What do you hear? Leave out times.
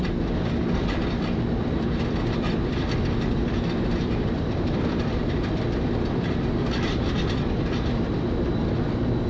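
Electric rack-railway train of the 800 mm gauge Schynige Platte Railway running steadily downhill: a constant mechanical hum and whine from the motors and rack gearing, with clusters of clicking and clatter from the wheels and track now and then.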